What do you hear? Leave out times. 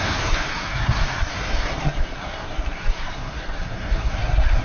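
AMC Eagle 4x4's engine idling steadily.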